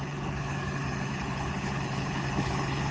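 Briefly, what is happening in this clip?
New Holland tractor's diesel engine running steadily under load as it pulls a mounted Kuhn plough through the soil, growing louder as it comes closer.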